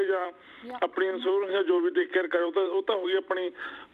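A caller talking over a telephone line, the voice thin with nothing deep or crisp in it, with a brief pause about half a second in.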